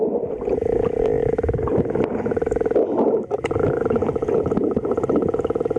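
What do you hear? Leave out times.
Underwater sound in a swimming pool: muffled sloshing and gurgling of water as a small dog paddles, over a steady hum.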